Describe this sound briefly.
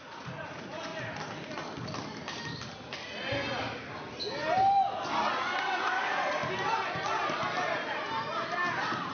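A basketball bouncing repeatedly on a gym floor as players dribble up the court, with spectators' voices shouting and calling out over it.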